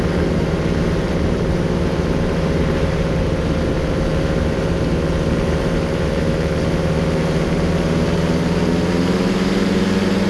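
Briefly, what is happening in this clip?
Paramotor engine and propeller running steadily in flight.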